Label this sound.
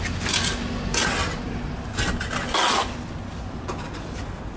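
masonry tools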